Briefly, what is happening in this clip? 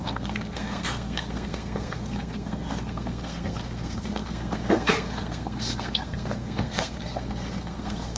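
Miniature pinscher puppies eating dry kibble from a plastic bowl: faint, scattered crunching and clicks of teeth and food against the bowl, over a low steady hum.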